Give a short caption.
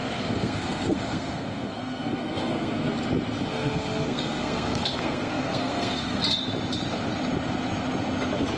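Tracked excavator's diesel engine running steadily under load while its arm works against a concrete wall, with a few sharp clanks of metal and concrete scattered through.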